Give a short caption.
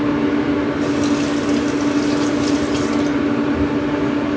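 Bathroom exhaust fan running with a steady hum and a low droning tone.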